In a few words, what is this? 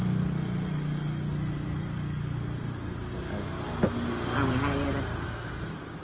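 vehicle engine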